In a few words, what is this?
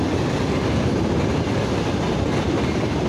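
freight train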